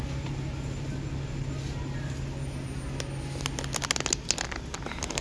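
School bus engine idling with a steady low hum, heard from inside the bus. In the second half the hum eases off and a run of sharp, irregular clicks and rattles comes in.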